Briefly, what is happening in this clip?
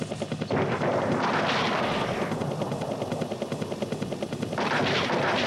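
Long volleys of rapid automatic gunfire, one burst after another, each starting abruptly.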